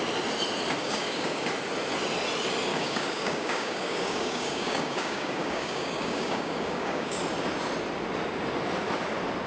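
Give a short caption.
New York City Subway E train of R160 cars running along the track past the platform: a steady, loud rumble of steel wheels on the rails, with faint high wheel squeals now and then.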